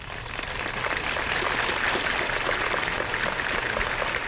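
Audience applause, many hands clapping at once. It builds over about the first second, then holds steady.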